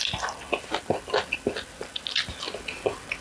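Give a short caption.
Close-miked eating: wet mouth smacks and chewing of black bean sauce ramen noodles and kimchi, heard as many short, crisp clicks.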